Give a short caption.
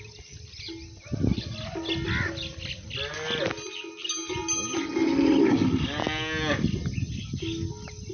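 A herd of humped cattle mooing, several calls in turn.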